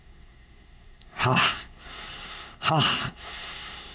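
A man breathing out audibly into a handheld microphone: two short voiced, sigh-like sounds about a second and a half apart, each trailing off into a soft breathy exhale.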